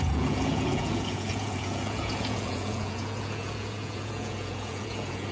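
Miele Novotronic W925 front-loading washing machine with its empty drum turning through a deep bath of water: water sloshing and splashing over a steady low motor hum.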